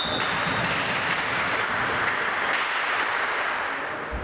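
Volleyball rally in an echoing sports hall. A referee's whistle holds one steady note for the first moment, then comes a run of sharp slaps and thuds of the ball being hit and players' feet on the court.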